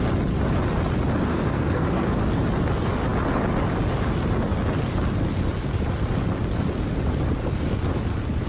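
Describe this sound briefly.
Wind buffeting the microphone over the steady rush and slap of water as a small motorboat's hull runs through choppy, wind-driven waves, with a few louder splashes now and then.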